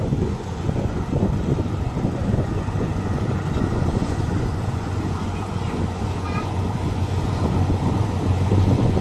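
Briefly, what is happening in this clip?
A diesel-hauled passenger train pulling away and picking up speed, heard from an open coach window.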